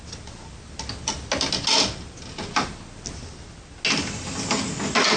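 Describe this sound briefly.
A compact disc being set into the open tray of a Sony CD player: small plastic clicks and taps.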